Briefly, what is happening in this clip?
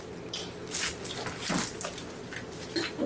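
Wet eating sounds: chewing and lip smacks over roasted pork belly and cold spicy noodles, with a few short louder wet smacks.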